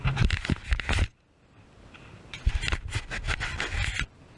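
Handling noise on a chest-mounted GoPro: rapid crackling scrapes and knocks of hands and a fish rubbing against the camera, in two bursts with a near-silent gap of about a second and a half between them.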